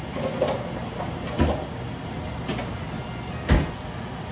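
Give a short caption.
Cheese being grated by hand on a metal grater.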